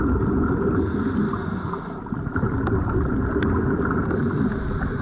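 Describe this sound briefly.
A scuba diver's regulator breathing, heard underwater.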